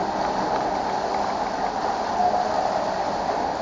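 Steady rush of water from an indoor stream, a bubbling spring pool flowing under a wooden footbridge.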